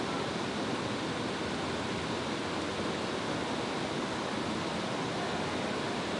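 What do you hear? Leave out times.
Waterfall falling steadily: an even, unbroken rush of water.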